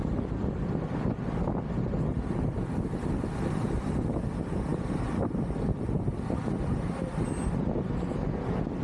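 Wind rumbling on the microphone while cycling: a steady, rough rush that is heaviest in the bass, with no separate events standing out.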